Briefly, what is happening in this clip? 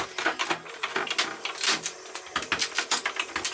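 Many quick, irregular clicks and knocks.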